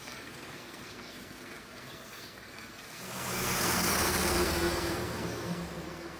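A motor vehicle's engine and tyres approaching and passing close along the road, swelling from about two and a half seconds in, loudest a second or two later, then fading while a low engine hum lingers.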